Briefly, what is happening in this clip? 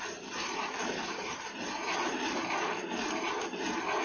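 A steel spoon stirring sugar and water in a nonstick saucepan, scraping the undissolved sugar granules across the bottom of the pan.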